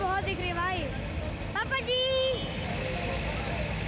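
Several people's voices talking and calling out, with one loud high-pitched call about two seconds in, over a steady low rumble.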